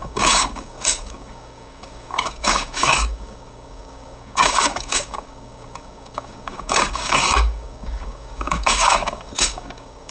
Sound effects > Objects / House appliances
A Kodak M4 Instamatic movie camera cover with latch button sliding.